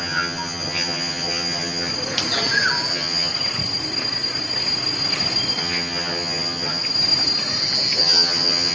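Steady high-pitched drone of tropical forest insects, with a few short bird chirps over it.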